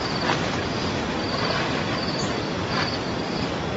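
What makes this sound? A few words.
cricket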